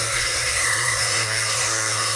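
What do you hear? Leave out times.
Corded electric dog grooming clipper running with a steady hum as it trims the hair on the back of a Standard Schnauzer's ear.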